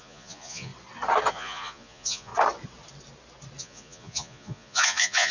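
Handling noises as small items are packed into a plastic jar: a few faint rustles and taps, then a quick run of clicks and crinkles near the end.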